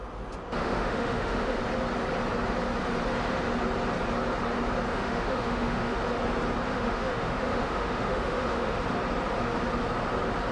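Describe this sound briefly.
Steady machinery and wind noise on a warship's deck with a low hum.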